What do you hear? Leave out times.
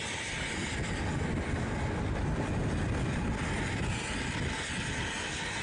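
Steady rushing road noise of wind and tyres while moving close behind a Hino coach.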